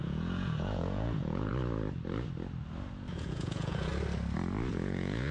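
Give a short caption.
Enduro dirt bike engine revving up and down in quick rises and falls of pitch as the bike passes close by.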